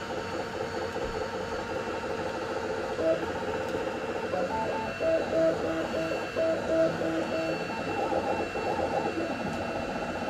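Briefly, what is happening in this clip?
Two Trees Sapphire Plus CoreXY 3D printer printing at 130 mm/s: its stepper motors sing in fast-changing pitches as the print head moves, over a steady high whine.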